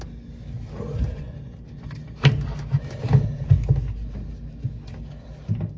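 Handling noise from hands working at a washing machine's drain pump and its plastic wiring connector: a string of short plastic clicks and knocks, the sharpest about two and a half seconds in, over a low rumble.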